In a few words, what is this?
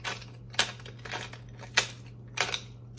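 pepper mill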